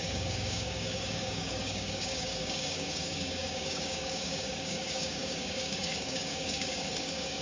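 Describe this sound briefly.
Kitchen sink faucet running steadily, hot water pouring over hair and splashing into a stainless steel sink as the hair is rinsed.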